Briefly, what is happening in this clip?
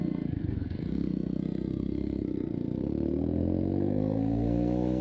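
Pit bike's single-cylinder four-stroke engine pulling away under throttle.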